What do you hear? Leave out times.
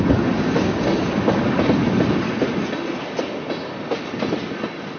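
Freight cars, covered hoppers and tank cars, rolling past at close range with a heavy rumble and sharp wheel clicks.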